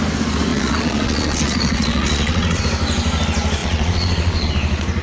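An engine running steadily, with a fast, even low throb.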